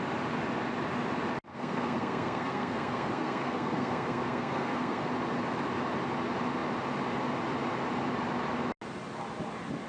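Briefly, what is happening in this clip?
Fire apparatus diesel engine running hard to drive its pump or aerial ladder.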